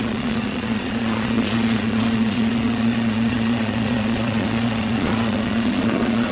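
A steady, low machine hum, like a fan or appliance running, with a few faint knocks. The hum eases near the end.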